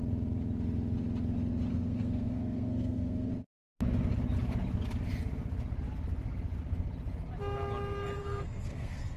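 Engine and road noise of a small Tata Magic passenger van heard from inside its cabin, steady and loud. About seven seconds in, a vehicle horn sounds once for about a second.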